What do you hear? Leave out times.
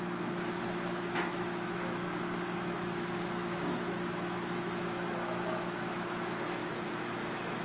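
Steady hum of running kitchen machinery.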